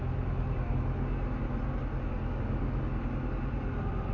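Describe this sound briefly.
Tractor engine running steadily at working revs with a constant low drone while it works a rotary grass tedder.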